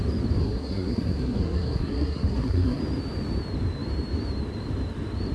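Wind buffeting the microphone on a moving motorcycle taxi: a loud, steady low rumble with a thin high whine that wavers slightly in pitch.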